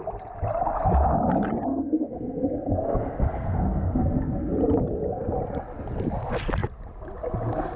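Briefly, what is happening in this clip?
Pool water gurgling and splashing around a waterproof action camera as it moves between underwater and the surface.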